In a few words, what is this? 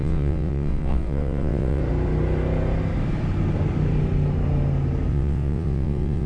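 car engine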